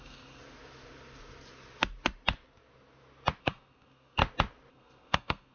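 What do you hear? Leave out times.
Trading cards being handled: soft rustles and light clicks over a steady low background hum.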